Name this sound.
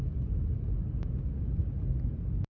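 vehicle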